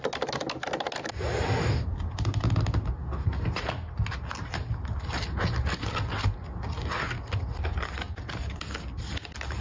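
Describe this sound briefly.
Close-miked fingernail taps and clicks on a plastic ring-bound photocard binder, with plastic card sleeves rustling as its pages are flipped.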